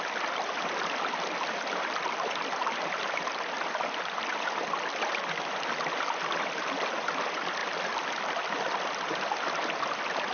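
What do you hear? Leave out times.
Creek water running steadily over rocks, a continuous rushing babble with many small splashes and no change in flow.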